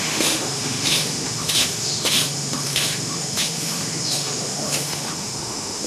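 Steady, high-pitched insect drone, with short, sharp, high chirps repeating about every two-thirds of a second, some of them sliding down in pitch.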